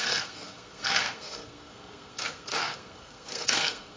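Coiled steel magazine spring and follower being pushed down into a Winchester 1873's steel magazine tube, the spring rasping against the inside of the tube in about six short scrapes.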